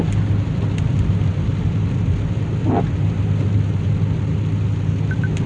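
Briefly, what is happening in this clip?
Inside the cabin of a supercharged Chevrolet Impala SS (3.8-litre L67 V6) driving in rain: a steady low engine and road drone with rain hissing on the car.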